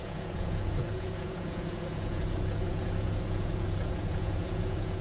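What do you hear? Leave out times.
An engine idling steadily with a low hum, cut by three short hisses and a few light clicks.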